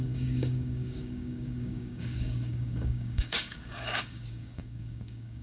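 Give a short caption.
Small zinc-alloy TSA cable combination padlock being worked by hand.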